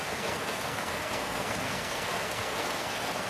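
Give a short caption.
Heavy downpour hissing steadily in a thunderstorm.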